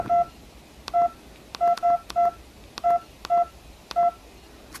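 Samsung SCH-U320 flip phone's keypad beeping as its keys are pressed to type a text by multi-tap: about nine short beeps all at the same pitch, in uneven groups of two and three, each with a soft key click.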